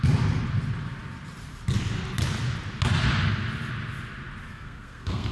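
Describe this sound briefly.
A football being kicked and bouncing on a sports-hall floor in a futnet rally: about seven or eight irregular thuds, each with a hall echo.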